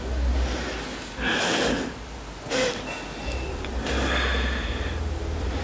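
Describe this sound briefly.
Loud, audible breathing.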